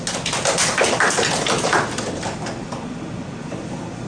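Brief clapping from a few people, a quick irregular patter of sharp claps that dies away after about two and a half seconds.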